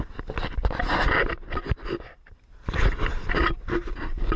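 Footsteps scuffing on a rocky dirt trail, heard through a body-worn camera's microphone, with wind rumbling on the microphone and two longer, louder gusts of noise about a second in and about three seconds in.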